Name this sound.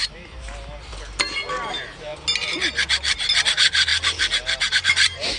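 rubbing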